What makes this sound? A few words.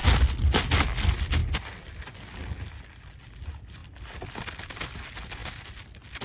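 plastic bag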